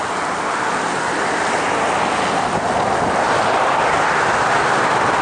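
Steady rushing hiss of steam venting and bubbling from a hot mud pool, swelling louder about three and a half seconds in.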